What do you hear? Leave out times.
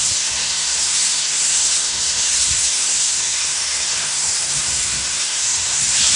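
Hose spray nozzle throwing a fine mist of water over young plants: a steady hiss.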